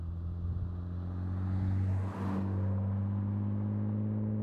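BMW E36 M3's 3.2-litre straight-six (S52B32) running through a track pipe with a resonator and a glasspack on each side in place of the mufflers, a deep steady exhaust note as the car accelerates past. The sound is loudest as it passes, with a brief break in the note about two and a half seconds in, then a steady drone as it pulls away.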